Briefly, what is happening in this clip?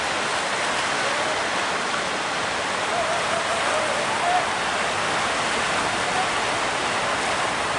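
Steady hiss of surf and rushing water.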